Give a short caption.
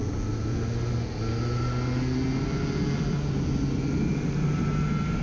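Racing go-kart engine heard from the kart's own onboard camera, running hard.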